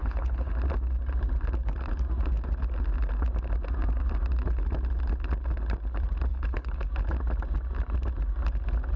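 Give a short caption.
Steady rush of wind on the microphone, with the low rumble of a dog-pulled rig's wheels rolling over a rough forest track.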